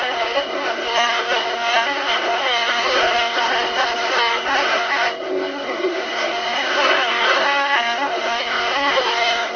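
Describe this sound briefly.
Steady rushing noise with no speech and no distinct events.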